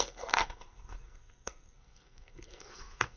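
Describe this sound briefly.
Paper pages of a spiral-bound Rollbahn notebook being opened and turned by hand, its clear plastic cover rustling.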